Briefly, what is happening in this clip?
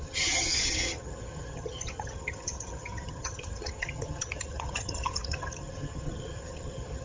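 Small handling noises from hand work on a brass wall hanging and its polish bottle.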